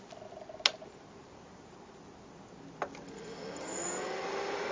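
NEC VT45K projector powering on. There are sharp clicks about a second in and again at three seconds, then its cooling fans spin up with a rising whine that levels off into a steady whir.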